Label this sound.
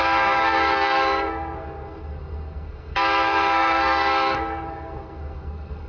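pipe organ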